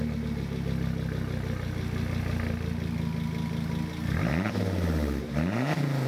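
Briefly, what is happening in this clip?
Volvo V70 2.5T's turbocharged inline five-cylinder, breathing through a custom exhaust with a Wicked Flow Kamikaze 2.5" muffler and no resonator, idles steadily.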